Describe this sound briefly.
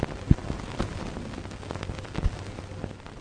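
Static.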